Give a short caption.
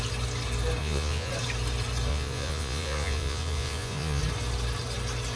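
Air-driven sponge filter in an aquarium, bubbling steadily as air lifts water up its tube, over a steady low hum.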